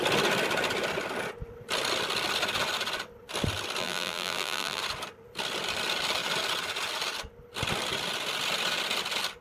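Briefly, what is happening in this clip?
Turning tool cutting a glued-up block blank spinning on a wood lathe.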